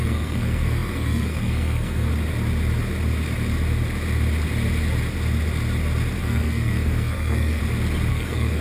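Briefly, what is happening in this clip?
The Mary Ann Hepworth's engine, in the old lifeboat, running with a steady low drone as she motors along under way. Wind and water rush past the bow.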